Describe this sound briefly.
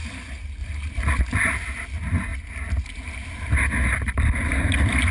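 Water sloshing and splashing around a camera skimming the sea surface beside a moving boat.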